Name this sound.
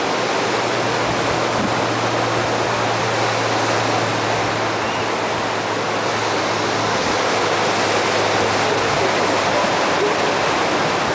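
ocean surf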